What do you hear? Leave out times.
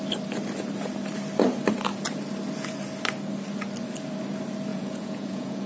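Light clicks and taps of a small hand tool and fingers on a laptop's metal palmrest frame: a scattered handful.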